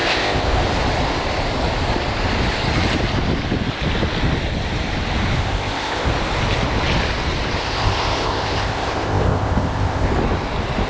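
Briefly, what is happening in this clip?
Wind buffeting the microphone over small waves breaking and washing through shallow sea water.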